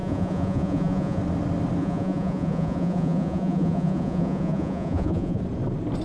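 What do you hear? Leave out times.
Inside the cockpit, a Piper Malibu Mirage's turbocharged six-cylinder engine and propeller drone steadily on final approach.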